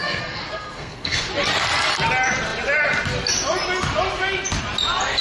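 Basketball game sound in a gymnasium: a ball being dribbled on the hardwood court under the chatter of spectators' voices, with crowd noise swelling briefly about one and a half seconds in.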